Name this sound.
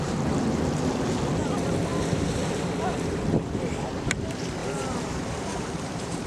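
jet aircraft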